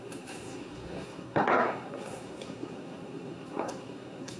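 Glass shot glasses clinking and knocking lightly against a countertop, a few small taps, with one louder sudden sound about one and a half seconds in.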